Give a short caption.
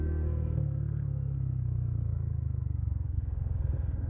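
Honda CB125F's single-cylinder engine, fitted with a new exhaust, running at low road speed. Its pitch rises and falls a few times as the bike slows and pulls away.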